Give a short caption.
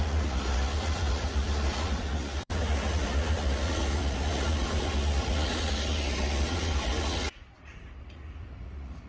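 A pressure washer running steadily, a low engine hum under the hiss of a high-pressure water jet blasting wooden tables and paving slabs.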